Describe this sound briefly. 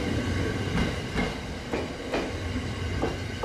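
JR 209 series electric train's GTO-VVVF inverter whining in a stack of tones that climb in pitch in steps as the train pulls away and accelerates.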